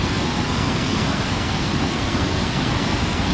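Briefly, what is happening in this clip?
Steady rushing outdoor noise with no distinct events.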